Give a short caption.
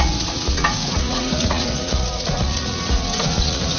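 Sliced onions and garlic sizzling as they fry in hot oil in a heavy black pot, with a spatula stirring and now and then clicking against the pot. A steady low pulsing beat runs underneath.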